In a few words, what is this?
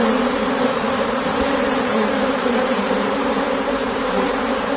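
honeybees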